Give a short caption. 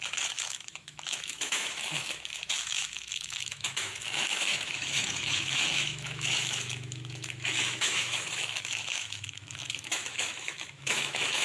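Clear plastic bags of loose Lego pieces crinkling and rustling as they are rummaged through and lifted out of a tote bag, an irregular run of crackles.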